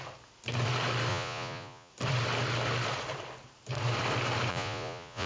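Food processor pulsing hot, chunky peach barbecue sauce: five short runs of the motor and blade, each starting suddenly and running about a second, with the sauce churning in the bowl.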